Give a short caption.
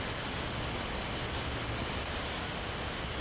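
An insect, cricket or katydid type, trilling one continuous high note in fast even pulses over the steady hiss of jungle ambience at night.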